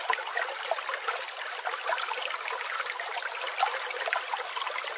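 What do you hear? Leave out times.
Water trickling.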